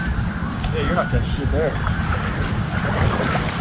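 Low, steady rumble of wind buffeting the microphone, mixed with water moving at the surface close by.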